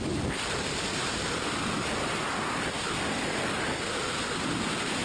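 Freefall wind rushing and buffeting over the camera's microphone during a tandem skydive: a loud, steady roar of noise.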